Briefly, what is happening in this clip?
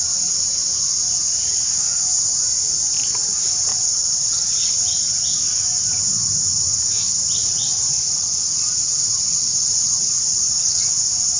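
A steady, high-pitched insect chorus.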